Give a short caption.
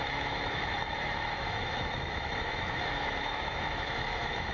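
ATV engine running while riding along a dirt trail. The sound is loud and steady.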